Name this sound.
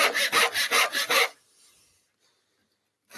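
hand saw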